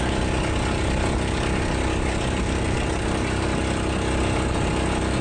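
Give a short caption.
Motor bangka (outrigger motorboat) engine running at a steady, unchanging pitch, heard from on board.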